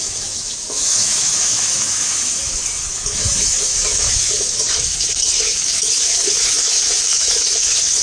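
Potato pieces frying in hot mustard oil in a kadai: a steady sizzle that gets louder about a second in, with a few sharp clicks near the end.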